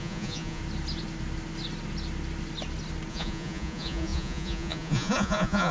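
A German shepherd gives a short grumbling vocal near the end, a quick run of low pulses sliding into a falling whine. Faint chirps and a steady low hum sit behind it.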